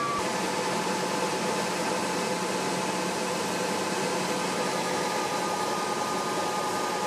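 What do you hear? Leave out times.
UH-60 Black Hawk helicopter's twin turbine engines and rotor running, heard from inside the cabin: a steady rush of noise with a high turbine whine.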